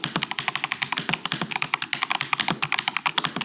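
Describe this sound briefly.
Typing on a NextTime75 (LǎoXuē75) mechanical keyboard with MMD Panda switches and Olivia-style keycaps: a fast, steady stream of keystrokes.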